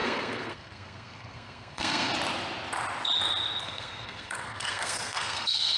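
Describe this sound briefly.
Table tennis rally.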